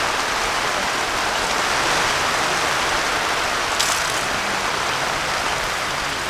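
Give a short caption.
Heavy rain falling steadily on the tent and tarp.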